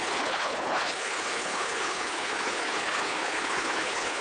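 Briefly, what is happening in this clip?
Go-kart engine running hard, its pitch dropping and climbing again a few times as the kart slows and accelerates.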